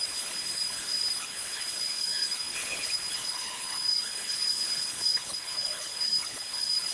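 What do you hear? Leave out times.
Compact router running at full speed with a steady high whine as it cuts a circle through a board on a circle-cutting jig, with hiss from the dust-extraction hose on its base. The whine sags briefly a few times as the bit takes more load.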